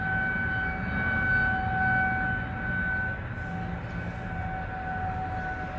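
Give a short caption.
Federal Signal 2001-series outdoor tornado warning sirens sounding a steady tone during a monthly test, heard from inside a parked car.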